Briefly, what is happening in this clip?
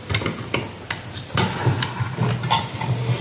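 Scattered light clicks and knocks from a circuit board on its metal bracket being handled and shifted on a workbench.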